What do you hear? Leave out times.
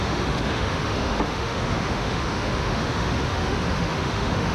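Shallow stream rushing over rocks in small rapids: a steady, even rush of water.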